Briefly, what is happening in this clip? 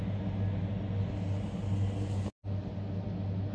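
Steady low machine hum that throbs in uneven pulses.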